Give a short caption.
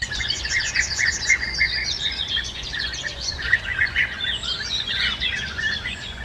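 European bee-eaters calling: many rolling, trilled calls overlap continuously.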